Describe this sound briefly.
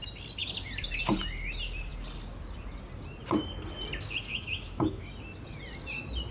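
Scattered sharp knocks of a steel cleaver striking a wooden chopping board as red chillies are sliced, with birds chirping throughout.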